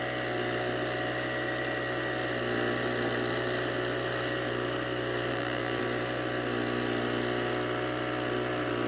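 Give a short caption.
The small gasoline engine of a Hudson Little Oscar walk-behind band sawmill running steadily as the band blade cuts along a red oak log: an even hum.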